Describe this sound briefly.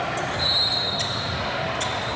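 Basketball game in a gym: a ball bouncing on the court with scattered knocks, under a steady murmur of spectators' voices.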